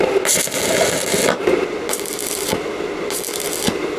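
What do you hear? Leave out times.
Stick (MMA) arc welding on steel plate: the arc crackles and sizzles steadily with sharp pops, laid down in several runs broken by short pauses.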